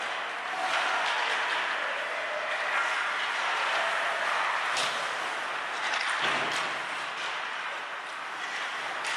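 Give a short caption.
Ice hockey play in an indoor rink: a steady scraping of skate blades on the ice, broken by frequent sharp clacks and knocks of sticks and puck.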